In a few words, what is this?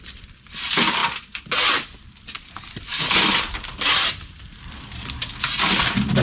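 shovel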